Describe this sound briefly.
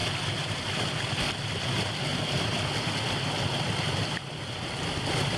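Rushing water of a stream swollen by heavy rain, pouring over rocks in a small waterfall.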